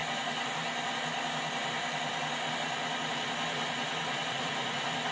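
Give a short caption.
Metal lathe running steadily while cutting a thread: an even whirring noise with a constant whine of several tones from its motor and gears.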